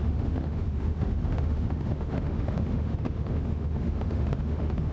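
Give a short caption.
Ercoupe's piston engine and propeller droning steadily in cruise flight, heard inside the cockpit with a rush of wind over the microphone.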